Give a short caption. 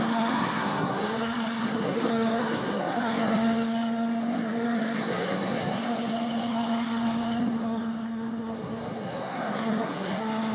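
Small recreational hovercraft's engine and thrust fan running at speed, a steady hum whose pitch wavers a little.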